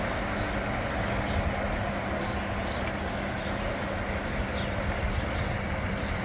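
Narrowboat's diesel engine idling, a steady low hum and rumble under a wash of noise. Faint short high chirps come and go throughout.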